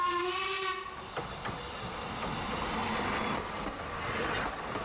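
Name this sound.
steam locomotive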